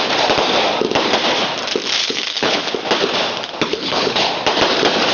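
A string of firecrackers going off continuously, a dense run of rapid, irregular cracks and pops that never stops.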